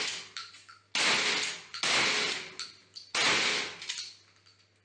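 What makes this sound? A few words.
shotgun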